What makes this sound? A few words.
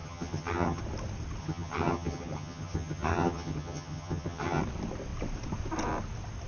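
kayak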